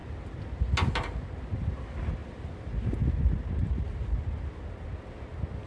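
Wind rumbling against the microphone, gusting louder partway through, with a brief rustle about half a second in as the cable is handled.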